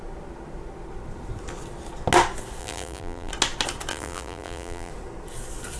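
Plastic Blu-ray case handled and opened: a sharp click about two seconds in, another about a second later with a few lighter clicks, and a brief rustle of paper near the end.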